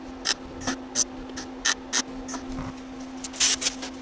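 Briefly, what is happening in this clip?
Lincoln Handy MIG welder laying stitch welds on sheet steel.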